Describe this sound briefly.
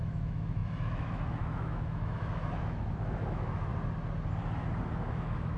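Traffic sitting in a queue: a steady low engine hum from the idling pickup truck stopped just ahead.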